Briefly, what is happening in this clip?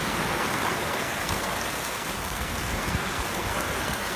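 Heavy rain pouring steadily onto standing floodwater, paving and leafy bushes: an even, unbroken hiss of rain.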